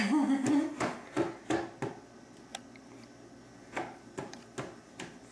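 A baby's laugh trailing off, then a dozen or so scattered sharp taps and clicks of a feeding spoon against a baby-food dish and the plastic high-chair tray.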